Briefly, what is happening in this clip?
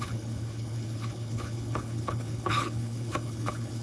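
Knife dicing bell peppers on a plastic cutting board.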